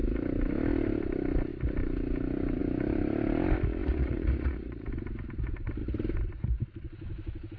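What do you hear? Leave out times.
Motorcycle engine running under load, its note rising and falling, with many knocks and rattles as the bike goes over a rough, rocky trail.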